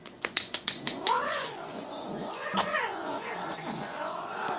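Calico cat growling while it plays: long, wavering growls that rise and fall in pitch, one after another, after a quick run of sharp clicks in the first second.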